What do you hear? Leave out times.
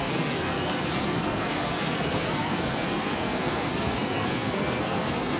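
Muddy floodwater rushing and churning down a swollen river in flash flood, a steady loud noise of fast water without let-up.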